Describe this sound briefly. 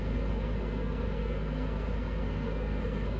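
Laminar flow hood blower running steadily: an even rush of air with a constant low hum. A few faint light clicks come from plastic agar cups being handled.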